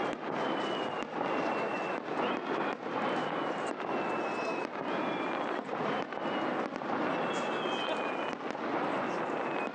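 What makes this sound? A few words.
fireworks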